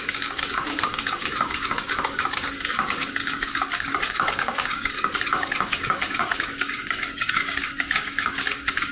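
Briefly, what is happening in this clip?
Wire whisk beating an egg into cake batter in a bowl: rapid, continuous clicking and scraping of the wires against the bowl, with a few louder knocks.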